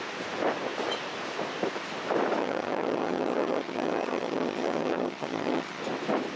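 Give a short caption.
Footsteps clanking and rattling on the metal deck of a suspension bridge.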